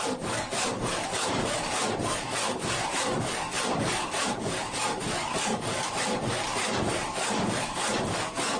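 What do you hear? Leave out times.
Disston D-8 eight-point crosscut handsaw cutting through a 4x6 timber beam in steady, even back-and-forth strokes.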